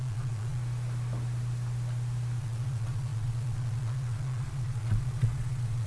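Steady low electrical hum, mains hum on the recording, with no speech. Two faint soft thumps come a little past the middle of the pause.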